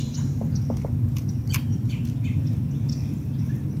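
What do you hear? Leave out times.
Scattered short bird chirps.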